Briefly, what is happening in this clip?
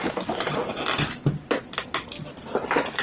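Rummaging: scattered light clicks, knocks and rustling as small objects are moved around and searched through.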